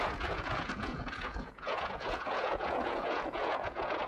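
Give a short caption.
Wind buffeting the microphone over the running tyre noise and rattling clicks of a mountain bike being ridden along a trail.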